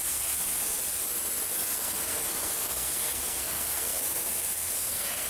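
Water spraying from a hose wand onto wooden clapboards in a steady hiss, with a low hum underneath. This is the final rinse washing the cleaning sludge off after a wet abrasive scrub.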